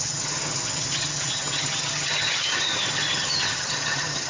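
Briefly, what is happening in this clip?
Outdoor ambience: a steady high insect drone with scattered small bird chirps, over a low steady hum.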